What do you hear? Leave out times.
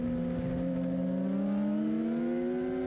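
Onboard sound of 600cc inline-four racing motorcycles at race pace, a Suzuki GSX-R600 and a Yamaha R6. The engine note climbs and falls with gear changes and braking over wind rush, and it switches abruptly between the two bikes a few times.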